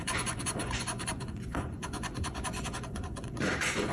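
Coin scraping the latex coating off a scratch-off lottery ticket in quick repeated strokes, with one sharper click a little under two seconds in.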